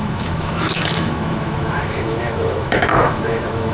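Small metallic clicks and clinks from a thin steel wiper-blade insert strip being bent and handled by hand: a couple of light clicks around a second in and a louder cluster of clicks just before three seconds in.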